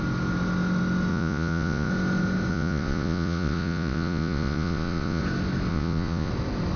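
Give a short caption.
Kawasaki Z650 motorcycle engine running under way, its pitch shifting a little up and down with the throttle, over a steady rush of wind noise.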